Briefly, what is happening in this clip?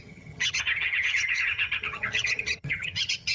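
Yellow-vented bulbuls (trucukan) calling in a dense, almost unbroken run of quick chattering notes with brief pauses: a bird-lure (pikat) recording meant to draw birds in.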